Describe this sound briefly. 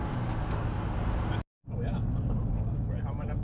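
A heavy truck's diesel engine running steadily while driving, heard inside the cab as a low drone.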